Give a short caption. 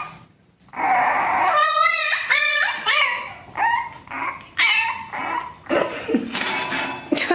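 Dogs whining and yipping in a string of short calls that bend in pitch.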